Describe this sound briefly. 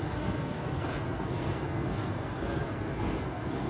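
Passenger coaches of a long-distance train rolling past at a platform: a steady rumble of wheels on the rails, with a few sharp knocks.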